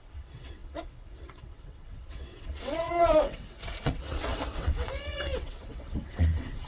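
Goats bleating: one call about three seconds in, then a higher-pitched call about five seconds in.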